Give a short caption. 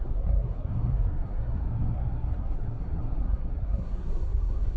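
Car driving on the road, heard from inside: a steady low rumble of engine and road noise.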